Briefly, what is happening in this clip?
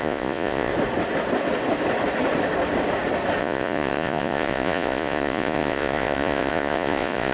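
Steam excursion train hauled by Canadian Pacific G5a 4-6-2 No. 1201 running along the track. There is a steady rolling noise of wheels on rail, with the clickety-clack of the rail joints.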